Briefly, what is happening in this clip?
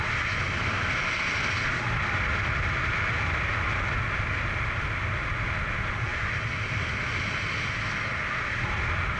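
Wind noise from in-flight paragliding airflow rushing over the camera microphone.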